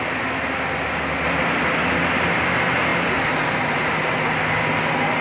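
Diesel coach engines running in a bus terminal, a steady drone. It grows a little louder about one and a half seconds in as a double-decker coach passes close by.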